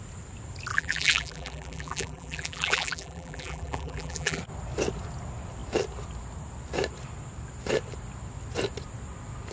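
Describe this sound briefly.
Kitchen knife scoring a whole fish crosswise on a plastic cutting board.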